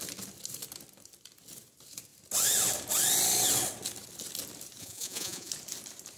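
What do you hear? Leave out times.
Revo Model DA handheld electric bag-closer sewing machine stitching a woven sack shut, its motor run in four bursts.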